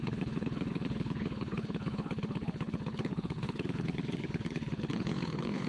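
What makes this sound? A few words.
motorcycle engine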